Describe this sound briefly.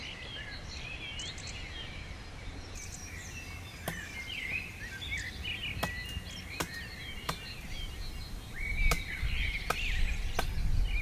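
Machete chopping and shaving a wooden plank.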